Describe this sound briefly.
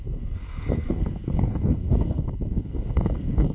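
Wind buffeting an outdoor camera microphone, an irregular low rumble in gusts.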